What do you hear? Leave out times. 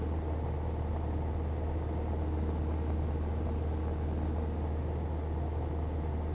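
Cessna 172N's four-cylinder Lycoming engine and two-blade propeller running steadily in flight, a low, even drone heard from inside the cabin.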